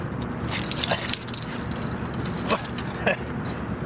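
A hooked rainbow trout splashing in shallow water among rocks as it is handled by hand: a few short splashes and knocks over a steady low rumble.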